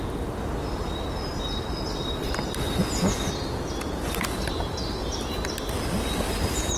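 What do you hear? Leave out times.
Woodland ambience: small birds chirping now and then over a steady low background rumble, with a few sharp clicks.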